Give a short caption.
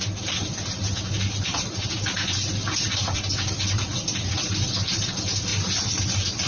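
Pork cheek sizzling and spitting in its own rendered fat in a wok, a dense crackling hiss.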